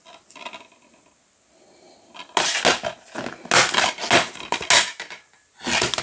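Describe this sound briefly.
Plastic DVD cases being handled, turned over and set down on a wooden tabletop: irregular bursts of clicks, taps and knocks with short silent gaps between them.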